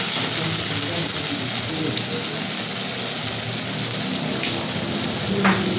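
Thick spiced nut and poppy-seed masala paste sizzling in oil in a kadai, stirred with a metal spatula at first and then left to fry, with a few brief clicks. The oil is separating around the edges, the sign that the masala is well fried.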